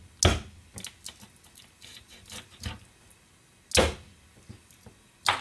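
Chopping a chicken carcass with a kitchen knife on a cutting board: five loud sharp knocks of the blade going through the bones, with lighter taps between them.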